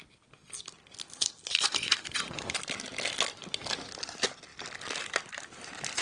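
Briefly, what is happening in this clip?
Clear adhesive tape (Tesafilm) being peeled and torn off a radio-controlled car and crumpled.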